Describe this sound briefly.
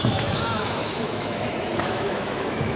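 Badminton rally on a wooden indoor court: repeated sharp racket-on-shuttlecock hits.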